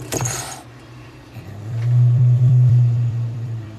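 Japanese domestic cat giving a short hiss about half a second in, then a long low growl that swells and fades toward the end: a defensive warning.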